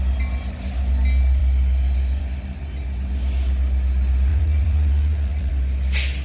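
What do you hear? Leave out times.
Canadian National diesel-electric locomotives pulling away with an autorack freight train. The engines make a deep, pulsing rumble, with occasional sharp metallic clanks from the wheels and cars.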